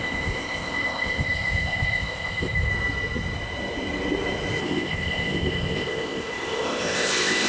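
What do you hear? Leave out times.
Southern Class 377 Electrostar electric train moving past along the platform, with wheel and track rumble and a steady high squeal.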